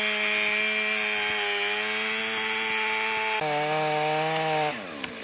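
Stihl two-stroke chainsaw running at full throttle, its chain cutting through the trunk of a dead ash tree. The pitch steps lower about three seconds in, then the revs fall away near the end.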